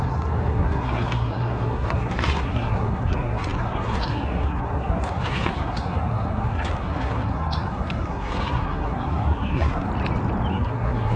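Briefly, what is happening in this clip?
Small river waves lapping and splashing at the bank.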